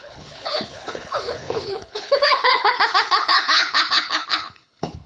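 A boy laughing hard: softer giggling at first, then about two seconds in a loud run of rapid, high-pitched ha-ha pulses that stops shortly before the end.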